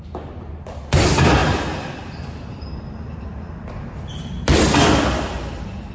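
Boxing-glove punches landing on a hanging leather heavy bag: two hard thuds, about a second in and again about four and a half seconds in, each followed closely by a second hit and echoing in the large gym room.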